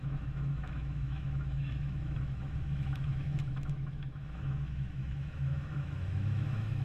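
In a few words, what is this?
car engine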